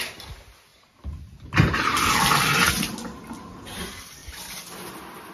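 Shower water spraying from the shower head, loud for about a second just under one and a half seconds in, then running on more quietly.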